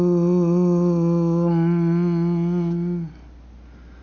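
A man's voice chanting one long, steady note with a slight waver. It stops about three seconds in.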